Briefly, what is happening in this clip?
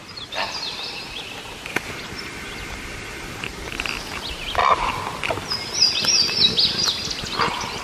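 Wild birds calling: scattered chirps and whistles over a steady low hiss.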